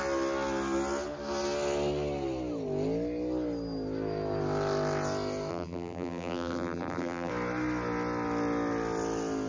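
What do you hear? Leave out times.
NASCAR Cup car's V8 engine revved up and down again and again during a burnout, with the rear tires spinning on the track.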